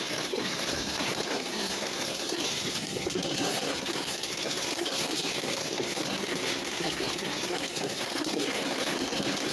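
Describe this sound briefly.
Hail and heavy rain pelting a vehicle.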